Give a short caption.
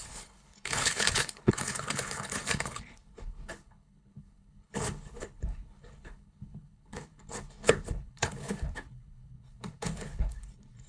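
Kitchen prep sounds.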